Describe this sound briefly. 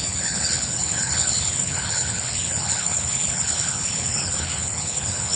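Insects keep up a steady high drone over a low rumble.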